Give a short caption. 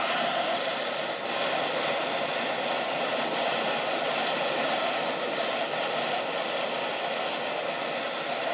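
Handheld gas torch burning with a steady loud hiss of flame, playing on an aluminum live-well crack to heat it for fluxless brazing rod.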